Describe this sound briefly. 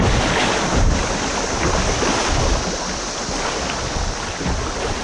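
Wind buffeting the microphone over rushing, high river water as a kayak drifts in a fast current.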